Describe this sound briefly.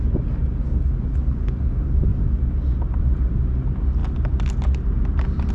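Wind buffeting the microphone, with a steady low rumble and faint hum underneath.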